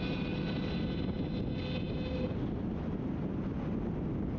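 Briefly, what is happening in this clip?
Wind and road noise rushing over a hood-mounted microphone as the Hellcat cruises at highway speed.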